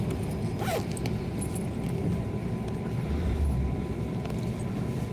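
Cabin running noise of a limited express electric train under way: a steady low rumble of wheels on the rails with scattered short clicks, a faint steady tone, and a brief falling squeak about a second in.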